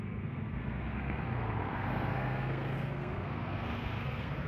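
Small motorbike engines running in street traffic, a steady low drone that rises slightly in pitch partway through.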